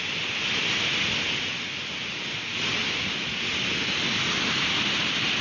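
Steady rush of water from Sunwapta Falls: an even, hissing noise that swells slightly a couple of times.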